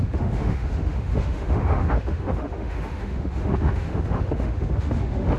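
New York City subway train running: a continuous low rumble with irregular wheel clatter, and wind buffeting the microphone.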